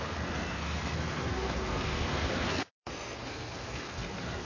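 Fast-flowing floodwater rushing across flooded ground, a steady rushing noise that drops out for a moment about three seconds in.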